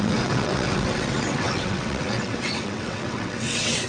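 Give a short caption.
City bus driving along a street, heard from the driver's seat.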